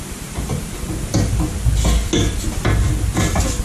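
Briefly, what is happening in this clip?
A polished tri-Y exhaust header clanking and knocking against the engine as it is test-fitted by hand.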